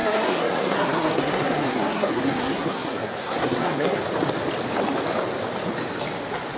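Sea water sloshing and lapping against the rock walls inside a sea cave as a sea kayak moves through it: a steady wash of water noise.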